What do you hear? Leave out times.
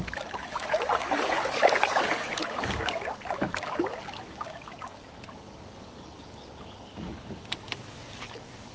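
Paddle strokes pulling water past a Mad River Reflection canoe, with splashing and gurgling that come and go with each stroke.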